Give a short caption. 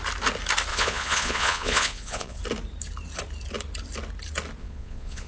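Chunks of hard clear ice crunched and chewed in the mouth, close to the microphone: a dense, unbroken stream of sharp cracks and crunches, over a low steady hum.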